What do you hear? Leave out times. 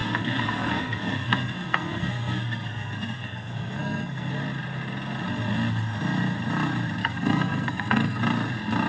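Dirt bike engine running and revving unevenly as it is ridden over a bush trail, with a few sharp clicks along the way. It sounds thin, as if played back through a screen's small speaker.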